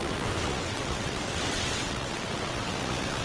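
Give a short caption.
Ocean surf breaking against a rocky lava shoreline and washing back over the rocks, with wind buffeting the microphone.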